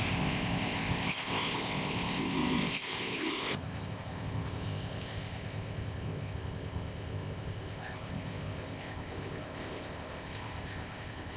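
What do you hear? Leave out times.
Heavy diesel trucks and motorcycles running at low speed at a steep bend.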